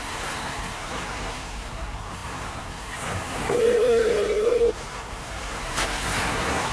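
Sea surf breaking with wind buffeting the microphone. A little after three and a half seconds in, a single steady telephone ringback tone sounds for about a second, the ringing of a mobile call being placed.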